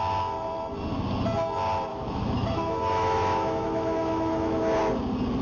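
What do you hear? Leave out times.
Diesel locomotive's multi-tone air horn blowing the grade-crossing signal.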